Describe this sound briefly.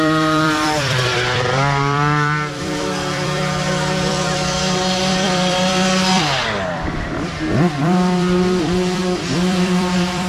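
Several small micro-class dirt bike engines running at once, with a high, buzzing note.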